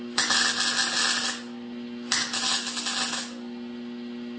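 An electric shop power tool runs with a steady hum. Three times it is pressed against a small piece of metal, and each contact gives a harsh hiss lasting about a second.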